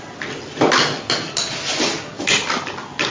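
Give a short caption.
Metal kitchen utensils clinking and knocking against dishes in quick, irregular strokes.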